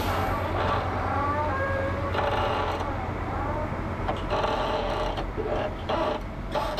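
An engine running steadily with a low, even hum, with some voices over it.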